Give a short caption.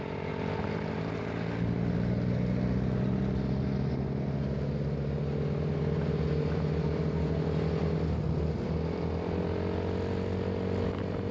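A motor vehicle engine running steadily close by.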